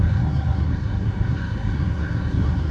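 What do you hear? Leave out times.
CSX diesel locomotives pulling a freight train, their engine rumble growing steadily louder as they approach.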